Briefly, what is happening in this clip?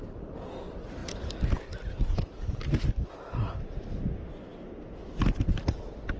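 Irregular knocks, rubs and scrapes of handling on a rod-mounted camera as a spinning reel is cranked against a hooked bat ray, over a steady background hiss.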